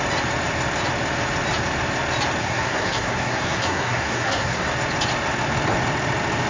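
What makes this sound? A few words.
dump truck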